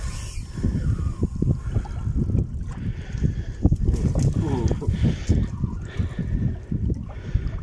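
Wind buffeting the phone's microphone in an uneven low rumble, with water lapping against the rocky shore.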